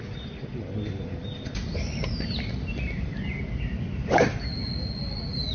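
A single sharp crack of a driver clubhead striking a golf ball off the tee, about four seconds in. Birds whistle in the background.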